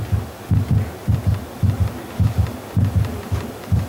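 Low double thumps in a steady lub-dub rhythm, like a heartbeat, about seven pairs a little over half a second apart, starting and stopping suddenly.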